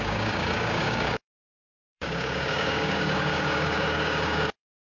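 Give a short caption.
The diesel engine of a self-loading concrete mixer truck running steadily and slightly building up as the hydraulics tilt the mixing drum upward, with a steady whine above the engine note.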